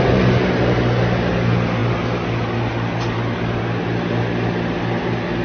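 Lasko Power Plus B20540 20-inch box fan running steadily: a constant rush of air from the blades over a low, even motor hum.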